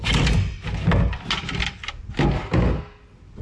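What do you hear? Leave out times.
Irregular knocks, thuds and clatter of a garden hose being handled and pushed against a plastic water tank and other gear in a truck bed under a canopy.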